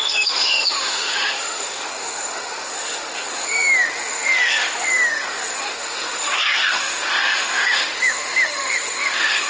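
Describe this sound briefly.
Tropical forest birds calling over a steady hiss: several kinds mixed, with repeated short falling whistles, a brief trill, and harsh calls.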